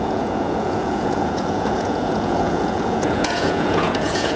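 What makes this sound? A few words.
ladle stirring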